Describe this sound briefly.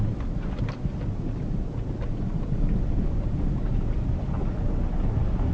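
In-cabin sound of a Hyundai Tucson JM with a 2.0-litre petrol engine driving slowly on a rough dirt road: a steady low rumble of engine and tyres.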